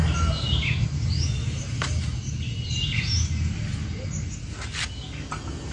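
Birds chirping in short calls over a steady low rumble of outdoor background noise, with two sharp clicks about one and a half and four and a half seconds in.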